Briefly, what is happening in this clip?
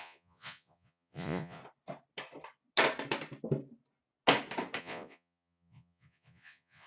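Handling noises of metal trading-card tins being taken from a plastic bin and opened.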